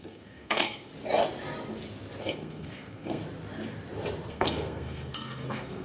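Metal spoon scraping and clinking against a metal kadhai while stirring coarsely ground roasted peanuts, in irregular strokes with the sharpest about half a second in and near the end.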